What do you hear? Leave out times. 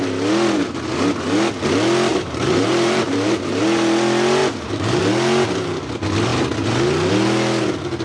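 Engine of a lifted 1971 Ford mega truck at full throttle pulling a weight sled. The pitch swings up and down a few times.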